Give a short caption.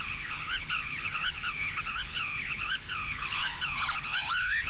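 Black-tailed godwit calling over and over.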